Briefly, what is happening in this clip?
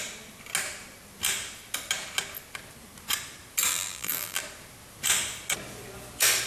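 A string of faint, irregular metallic clicks as a spanner and Allen key work the nut on a children's trike's steering stem bolt, fastening it.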